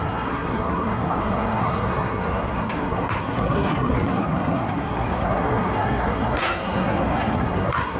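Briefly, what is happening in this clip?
A street scooter being ridden on concrete and asphalt: its small hard wheels give a steady rolling rumble, broken by a dozen or so sharp clacks of the deck and wheels hitting the ground on pops and landings.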